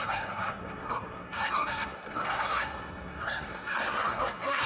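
A flock of Canada geese flying over, honking in many overlapping calls that come in bunches, loudest toward the end. The flock is on migration.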